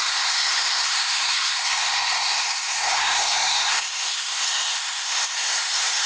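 Air compressor running with a steady, many-toned electric buzz, feeding a paint spray gun. A brief rising-and-falling sound breaks in about two and a half seconds in.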